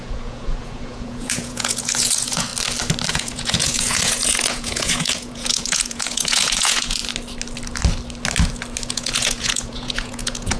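Paper seal torn and peeled off the mouth of a plastic candy jar, then cellophane-wrapped candies rustled as one is picked out: crinkling and tearing, densest about one to seven seconds in, thinning to scattered crackles near the end.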